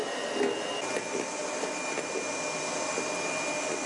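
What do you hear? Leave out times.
Electric hand mixer running with a steady whine as it whips chilled cream.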